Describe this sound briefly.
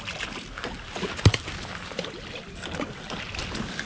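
Riverbank ambience: water moving along the gravel shore and a little wind.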